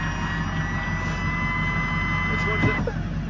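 A military vehicle's engine running with a steady low drone and a high steady whine that rises slightly and cuts off a little over two and a half seconds in.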